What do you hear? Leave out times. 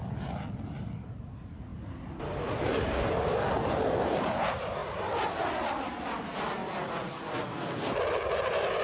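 Fighter jet engine noise as a single jet flies past and climbs away.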